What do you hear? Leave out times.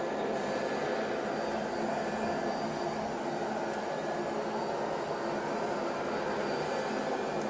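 ILIFE V50 robot vacuum running steadily across a carpet, its suction fan and brushes making an even hum while it picks up scattered buckwheat, with a few faint ticks.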